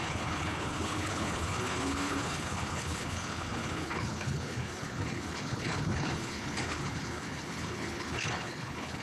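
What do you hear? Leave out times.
Diesel engine of a loaded 8-ton dump truck running steadily as the truck drives toward the camera over a rough dirt field track.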